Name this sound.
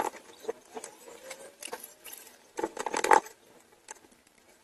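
dough shaping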